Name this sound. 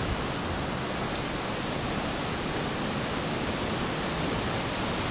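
waterfall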